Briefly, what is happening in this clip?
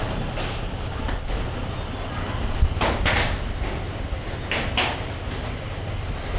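A few short scratchy rustles as a pet cat stirs and scratches at its neck.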